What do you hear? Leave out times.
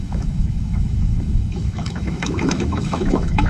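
Steady low rumble of wind and water against the hull of a small skiff at rest on the sea.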